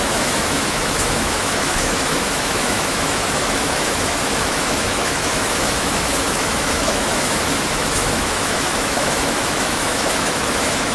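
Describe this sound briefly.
Steady rain falling: a dense, even hiss, with now and then a slightly louder drop.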